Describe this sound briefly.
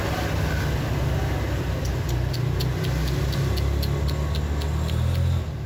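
A motor vehicle engine running with a low rumble.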